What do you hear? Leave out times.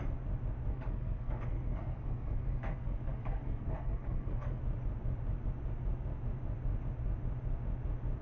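A steady low rumble throughout.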